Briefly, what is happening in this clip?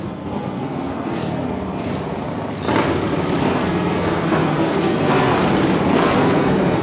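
Several Harley-Davidson V-twin motorcycles running as they ride in at low speed.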